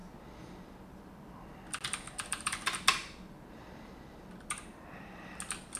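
Typing on a computer keyboard: quiet at first, then a quick run of keystrokes about two seconds in, a single keystroke a little later, and a few more near the end.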